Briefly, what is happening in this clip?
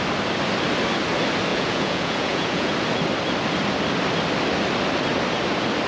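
Ocean surf on a beach.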